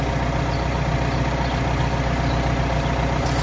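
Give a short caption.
Excavator's diesel engine idling steadily, heard close up from the operator's cab, with a few faint clicks.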